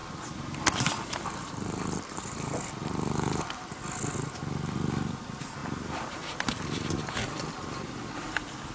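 Domestic ginger-and-white cat purring close to the microphone, the purr swelling and easing in repeated rhythmic phrases. A sharp click about half a second in is the loudest moment.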